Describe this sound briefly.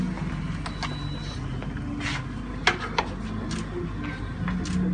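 Metal spatula scraping and knocking against a frying pan as a stir-fry is stirred, tossed and served out onto a plate: a string of separate short scrapes and clinks. A low steady hum runs underneath.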